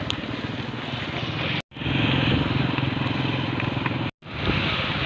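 Motorcycle engine running at road speed with wind rushing over the microphone. The sound cuts out abruptly twice, about one and a half and four seconds in, where clips are joined.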